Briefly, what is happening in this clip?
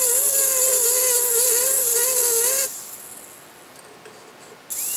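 Angle grinder with an abrasive cutting wheel cutting through steel plate: a high hissing whine whose pitch wavers as the wheel is loaded.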